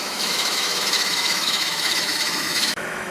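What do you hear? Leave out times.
A turning tool cutting an old cedar fence post spinning on a wood lathe.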